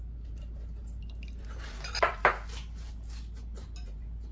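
Metal chopsticks and spoons clinking and tapping against bowls and dishes, with a short cluster of sharper clinks about two seconds in and scattered lighter taps around it.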